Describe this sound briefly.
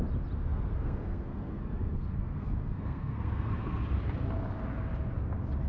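Road traffic passing close by on a highway.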